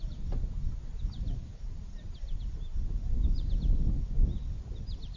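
Low, gusty rumble of wind on the microphone, with a bird calling over it in quick runs of three or four short chirps, repeated about once a second.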